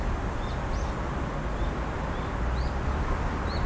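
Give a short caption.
Small birds chirping in many short, high calls over a steady background rush.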